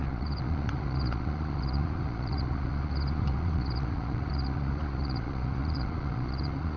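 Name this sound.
cricket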